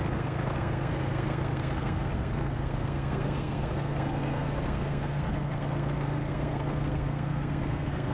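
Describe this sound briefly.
Motorbike engine running steadily at cruising speed on a dirt road, a constant low hum under heavy wind rush on the microphone.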